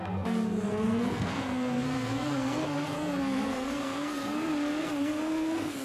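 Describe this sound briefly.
Turbocharged street-class race car engine at full throttle on a dirt straight.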